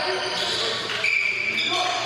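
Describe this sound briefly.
Live basketball game sound in a gymnasium: the ball bouncing on the hardwood floor while players and spectators shout and call out, all echoing around the hall.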